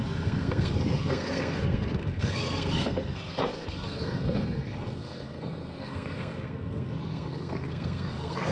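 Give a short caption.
Two radio-controlled scale monster trucks racing side by side on dirt: motors whining and tyres churning, with sharp knocks as they hit the track's ramps.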